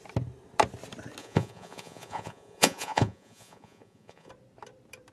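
Sharp mechanical clicks and knocks as the Panasonic RQ-309S cassette recorder's keys and case are handled: about five loud ones in the first three and a half seconds, then lighter ticks. Nothing comes from the speaker, not even a pop at power-on, a sign that the amplifier side is dead while the tape mechanism works.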